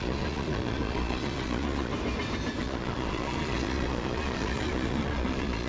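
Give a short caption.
A freight train's tank cars and covered hoppers rolling past at close range: a steady, loud rumble and rattle of steel wheels on the rails.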